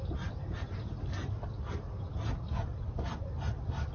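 Felt-tip marker drawing on painter's tape stuck over a car's steel rear fender, a run of short, irregular scratchy strokes as cut lines are marked out. A steady low hum sits underneath.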